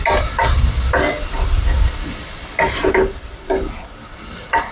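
Wooden spoon stirring chopped onion, celery, green chile and cilantro sautéing in a stainless steel pot, making a series of short, irregular scrapes and taps against the pot.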